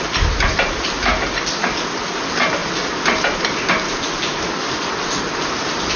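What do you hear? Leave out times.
Irregular metallic clicks and light knocks from a VW T5 1.9 TDI engine being worked out of its bay on an engine crane.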